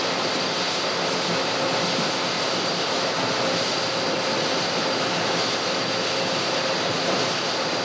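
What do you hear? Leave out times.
Steady diesel drone of a John Deere 8820 combine and the tractor pulling the grain cart beside it, running together while the combine unloads soybeans into the cart through its swung-out auger.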